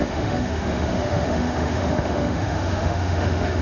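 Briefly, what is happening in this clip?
Honda motorcycle running at steady road speed, heard from a camera on the bike: a low engine hum under steady wind noise on the microphone.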